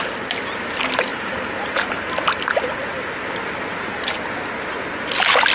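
A hooked pike splashing as it thrashes at the water's surface beside a boat, over a faint steady hiss: scattered small splashes and drips, then a bigger splash a little before five and a half seconds in.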